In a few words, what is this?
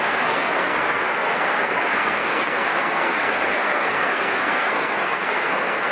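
applause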